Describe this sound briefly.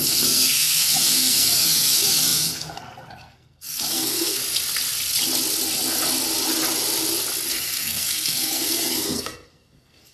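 A faucet runs water into the sink in two spells.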